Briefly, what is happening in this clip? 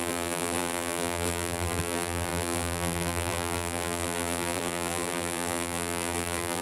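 The Sarapiquí River rushing steadily below a suspension bridge, a continuous even hiss of running whitewater. A steady high-pitched drone sits on top of the water noise.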